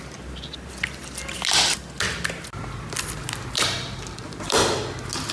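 Glossy slime being squeezed and pressed by hand, giving a handful of short, sharp wet pops as air pockets burst. The two loudest come about one and a half seconds in and just before five seconds.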